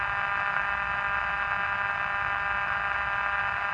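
Steady buzzing tone with many overtones from a Sony portable radio's speaker, tuned to the 1670 kHz maritime weather broadcast.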